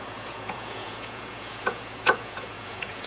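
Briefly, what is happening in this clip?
Irregular small metallic clicks and taps of a screwdriver turning and seating the screws of a Fispa SUP150 mechanical fuel pump held in a bench vise, with a few sharper knocks among them.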